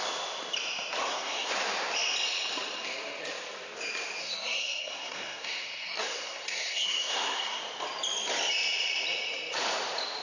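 Badminton doubles rally: rackets hitting the shuttlecock with sharp smacks, roughly every half second to a second, echoing in a large hall. Court shoes squeak in short high chirps on the wooden floor as the players move.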